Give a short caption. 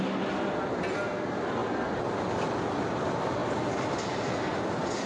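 Steady rushing background noise of a busy wood-fire cooking area, with a few light metal clinks of ladles against large cooking pots.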